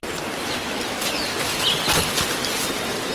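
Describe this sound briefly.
Forest ambience: many short bird chirps scattered over a steady hiss, with a few sharp knocks and rustles from tree branches being climbed and shaken.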